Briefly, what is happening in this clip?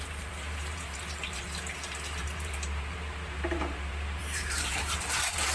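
Dishes being washed by hand in a stainless steel sink: water splashing and dripping, with scattered clinks of a cooking pot and plates.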